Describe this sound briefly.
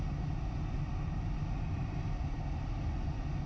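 Steady rush of airflow over a DG-800 glider's cockpit canopy in flight, heaviest at the low end, heard from inside the cockpit with wind buffeting the microphone.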